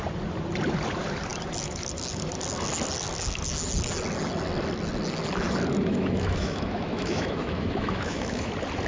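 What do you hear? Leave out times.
Wind buffeting the microphone over choppy lake water washing against a rocky shoreline, a steady noisy rush with low rumbling gusts.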